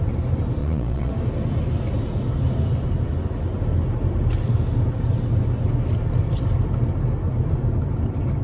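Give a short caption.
Steady low rumble of a car's engine and tyres heard from inside the cabin while driving slowly.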